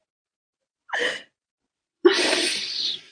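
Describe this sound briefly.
Women's laughter trailing off in a few short bursts.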